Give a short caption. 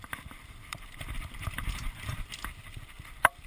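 Mountain bike descending a rough dirt downhill trail at speed: tyres rolling on dirt, the chain and bike rattling over bumps, and wind on the microphone.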